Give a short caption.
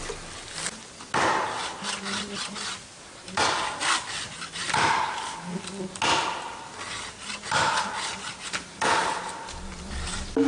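Repeated sharp wooden strikes of a hatchet being driven into a log with a wooden club, scoring the bark lengthwise so it can be peeled.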